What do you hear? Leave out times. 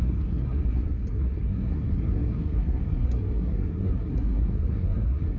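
Steady engine and airflow noise inside the cabin of an Airbus A320neo airliner during descent: a deep, even rumble with faint steady higher tones over it.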